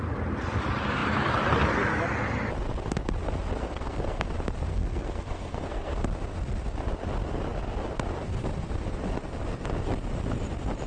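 Wind rushing over the microphone of a moving motorcycle, with engine and road rumble underneath; a brief hiss in the first couple of seconds.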